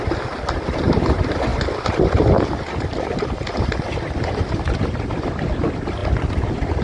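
Black swans splashing as they run across the water flapping to take off, over a steady trickle and gurgle of water, with a louder splash about two seconds in.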